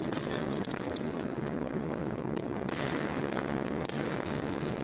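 Many fireworks and firecrackers going off all over a city at once: a dense, continuous crackle of overlapping bangs, with a few sharper cracks standing out about three and four seconds in.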